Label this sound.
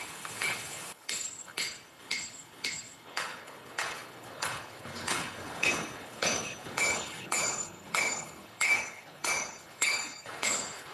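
angle grinder; hammer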